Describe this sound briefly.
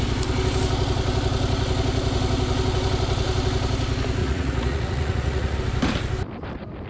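Yamaha MT-07's parallel-twin engine idling steadily while the bike stands still.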